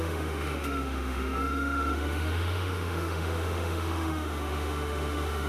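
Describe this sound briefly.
Crawler bulldozer's diesel engine running steadily under work, its pitch rising and falling slightly as the revs shift.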